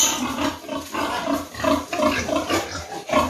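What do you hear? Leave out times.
Pigs grunting.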